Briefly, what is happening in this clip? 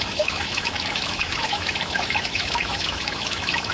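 A valley stream's water flowing and trickling steadily.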